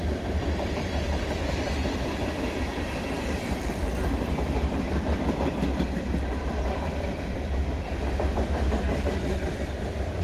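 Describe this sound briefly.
Long freight train of tank cars and covered hopper cars rolling past: a loud, steady low rumble with rapid clatter of the wheels over the rails.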